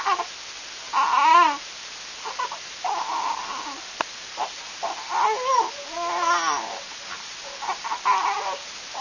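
Newborn baby fussing and crying in short, wavering cries, the loudest about one and a half seconds in and another long cry around five and a half to six and a half seconds in.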